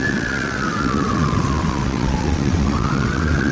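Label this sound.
siren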